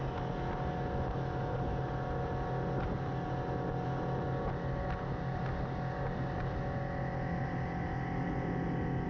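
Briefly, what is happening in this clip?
Mercury outboard motor running steadily at speed as the boat planes across the lake, with wind buffeting the microphone.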